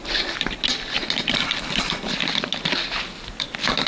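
Footsteps over dry garden ground, heard as faint, irregular crackles and clicks.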